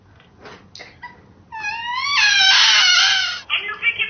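A girl crying: a few faint sniffles, then a long wailing sob that rises in pitch, swells to its loudest about three seconds in and falls away before breaking off.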